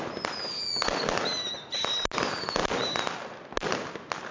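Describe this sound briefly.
A ground firework going off: a loud, dense, fast crackle of small bangs, with short shrill whistles mixed in throughout, several of them gliding down in pitch.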